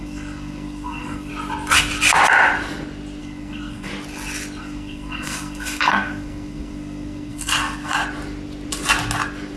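Knife slicing a tomato on a wooden chopping board: a series of cuts and knocks of the blade on the board, the loudest cluster about two seconds in, with more cuts spread through the rest.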